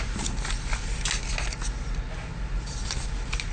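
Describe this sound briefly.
Light clicks and scrapes of trading cards in plastic top loaders being picked up and handled on a playmat, a few sharper ticks among them, over a low steady hum.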